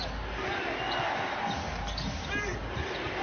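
Basketball dribbled on a hardwood court during live play, with scattered short strikes over the steady hum of a large hall.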